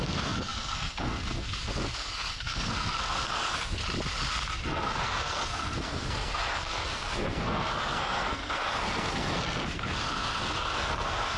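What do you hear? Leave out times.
Wind buffeting a GoPro's microphone while skiing downhill, a heavy, uneven rumble throughout. Under it is the continuous hiss and scrape of skis running over packed snow.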